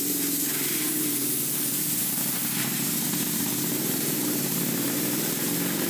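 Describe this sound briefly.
Sport motorcycle engine running hard on a chassis dyno, its rear tyre driving the roller.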